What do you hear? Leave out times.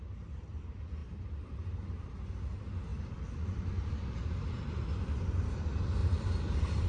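Double-stack intermodal container train rolling past, a steady low rumble of wheels on rail that grows steadily louder.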